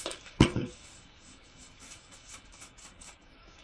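A single sharp knock on a wooden board about half a second in, followed by faint scattered rustling and small taps of handling.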